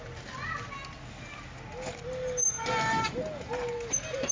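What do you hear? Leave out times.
Eurasian hoopoe calling.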